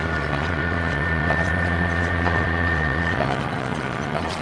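Komatsu SA6D125H inline-six turbodiesel of a JR Shikoku 2000 series railcar running steadily under power, heard from inside the passenger cabin, with a high steady whine over it that stops about three seconds in. Near the end the engine note drops slightly.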